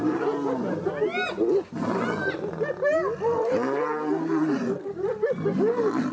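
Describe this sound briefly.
Wild animals fighting: many overlapping calls that arch up and down in pitch, with several sharp, high, rising calls among them.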